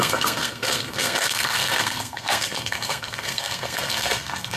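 Plastic packaging of a blind-pack minifigure crinkling and rustling as it is handled, with a sharp snap at the start and another about two and a half seconds in.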